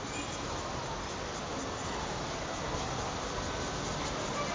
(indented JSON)
{
  "title": "Taichung, Taiwan - Train traveling through",
  "date": "2011-07-07 10:33:00",
  "latitude": "24.14",
  "longitude": "120.69",
  "altitude": "82",
  "timezone": "Asia/Taipei"
}